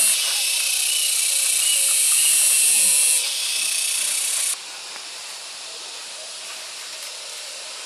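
Steady high-pitched outdoor hiss that drops abruptly in level three times, the last and largest drop about four and a half seconds in, leaving a quieter hiss.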